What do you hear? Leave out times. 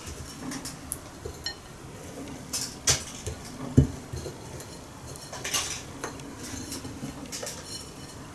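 Hands rolling sticky date-paste candy balls in crushed nuts on a ceramic plate. The crumbs scrape and rustle against the plate in short, irregular strokes, with a couple of light knocks on the plate.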